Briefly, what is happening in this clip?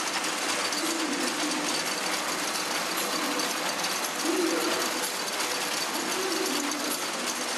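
Braiding machine running as its handle is worked: a steady, dense metallic clatter of its gears and bobbin carriers while it braids thread into a cord.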